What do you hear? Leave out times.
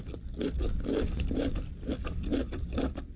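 Close-miked eating.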